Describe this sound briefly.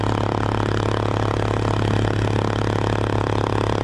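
Steady engine drone, a constant low hum that holds the same pitch and loudness throughout.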